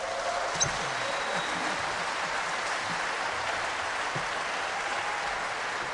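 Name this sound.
applause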